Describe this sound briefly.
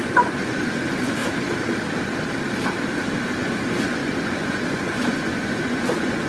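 A pot of broth boiling on the stove, a steady bubbling hiss and rumble. A few sharp pops stand out.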